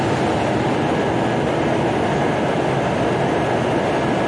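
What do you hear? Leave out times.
Fiber cement board production line running: a steady machinery rumble like rolling equipment.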